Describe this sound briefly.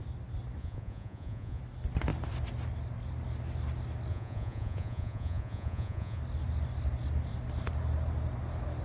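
Insects chirping steadily in a dense chorus, with a low rumble on the microphone and a few brief clicks.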